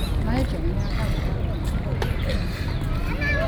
板橋石雕公園, Banqiao Dist., New Taipei City - Children Playground
in the park, Children Playground, Bird calls